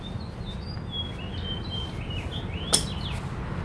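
Small birds chirping quietly in the background, a run of short high chirps, with a single sharp click about three seconds in.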